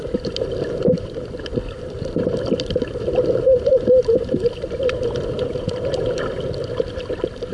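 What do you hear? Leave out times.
Underwater sound picked up by a submerged camera while snorkelling: muffled, steady water noise with many scattered clicks and crackles.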